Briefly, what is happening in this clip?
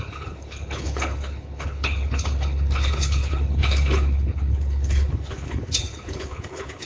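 Irregular metallic clinks and knocks as bolts and a spanner are worked on a steel dining-table frame, over a steady low rumble.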